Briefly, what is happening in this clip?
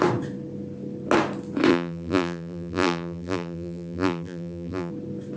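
Close-up chewing of dry, powdery white edible clay (the kind called Jasmin): a steady run of crisp crunching clicks at an easy chewing pace.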